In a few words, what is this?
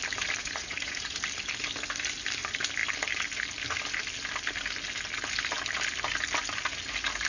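frying fish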